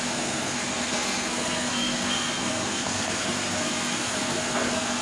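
Steady machine hum with a constant drone under an even wash of noise, unchanging throughout.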